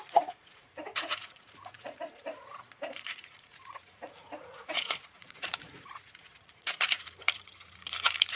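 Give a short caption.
Muscovy ducks pecking corn kernels from a plastic bowl: a rapid, irregular clicking and rattling of bills on grain and plastic.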